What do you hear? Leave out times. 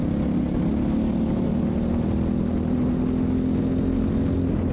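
Racing kart's single-cylinder engine running hard at high revs, heard from onboard.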